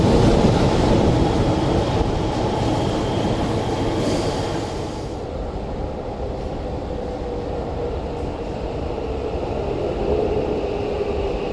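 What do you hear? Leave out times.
Tokyo Metro 10000 series subway train pulling out of the station: its motor whine climbs in pitch as it speeds up, over a heavy rumble and clicking wheels.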